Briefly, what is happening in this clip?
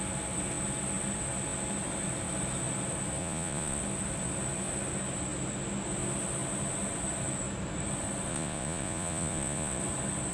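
Steady engine drone and road noise inside a moving car's cabin at cruising speed, with a high thin hiss that drops out briefly several times.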